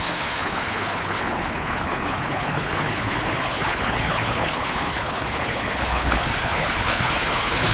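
Road traffic noise: a steady hum of cars on a nearby street, growing a little louder near the end.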